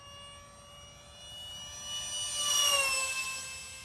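Electric ducted fan of a remote-controlled F/A-18 foam jet whining steadily in flight. It grows louder to a peak about three seconds in as the jet flies past, then its pitch drops and it fades.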